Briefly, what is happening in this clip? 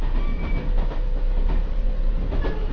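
JR West 221 series electric train running.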